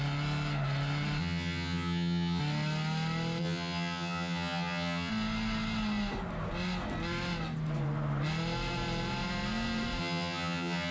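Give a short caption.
Racing car engine heard from inside the cabin, revving up and falling back again and again through gear changes and corners, with tyres skidding on loose gravel.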